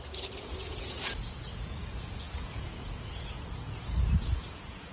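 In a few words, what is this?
outdoor ambience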